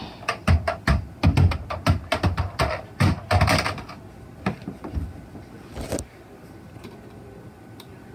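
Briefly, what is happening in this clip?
Handling noise.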